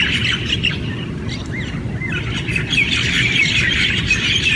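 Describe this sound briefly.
Dawn chorus of many birds singing at once, a dense, unbroken twittering of chirps with a few squawks mixed in, over a low steady background rumble.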